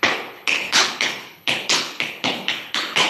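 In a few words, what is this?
tap shoes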